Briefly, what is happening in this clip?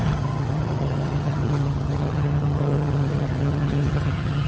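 Road traffic.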